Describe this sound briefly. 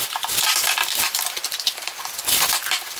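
A toy card reader's cardboard and clear plastic blister packaging being torn open and crinkled by hand: an irregular run of crackles, rips and sharp plastic clicks, a few louder snaps among them.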